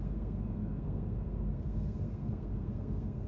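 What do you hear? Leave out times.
Car driving on city streets: steady low rumble of engine and tyre noise, swelling a little now and then.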